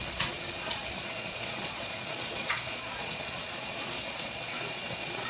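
Mushabbak batter spirals deep-frying in hot oil in a small pan, a steady sizzle, with a few light clicks of metal tongs turning them.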